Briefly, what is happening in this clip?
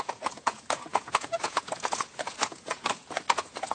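Two horses pulling a cart, their hooves clip-clopping in a steady, continuous run of closely spaced, overlapping hoof strikes.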